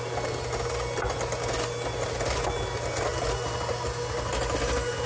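Electric hand mixer running steadily, its beaters creaming butter, sugar and egg in a glass bowl, with a couple of light clicks.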